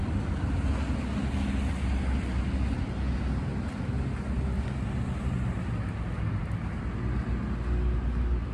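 Road traffic on a snow-covered, wet street: vehicles passing with a low engine rumble and tyre hiss. It eases off about eight seconds in.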